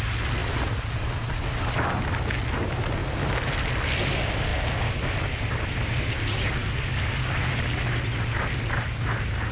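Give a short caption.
Sport motorcycle at road speed: heavy, steady wind rumble on the microphone with the bike's engine running under it, swelling now and then.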